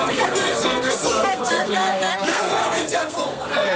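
Men arguing heatedly, their voices overlapping.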